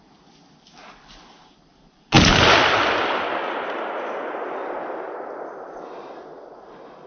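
A single shotgun shot about two seconds in, its echo rolling away and fading over several seconds.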